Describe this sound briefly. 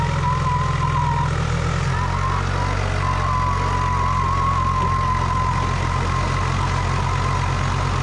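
A Mahindra Thar's 2.2-litre diesel and a 42 hp Swaraj 735 tractor's diesel engine running hard under full load as they pull against each other. A steady low engine drone runs throughout.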